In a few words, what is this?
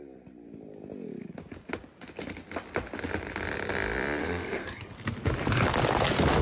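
chainsaw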